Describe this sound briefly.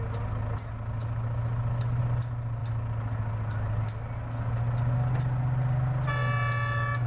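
Diesel engines of a large mining excavator and haul truck running steadily.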